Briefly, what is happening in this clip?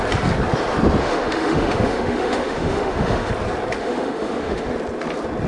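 E-bike climbing a steep path: wind rushing on the microphone over the rumble of the tyres, with frequent small knocks from bumps and a faint steady hum.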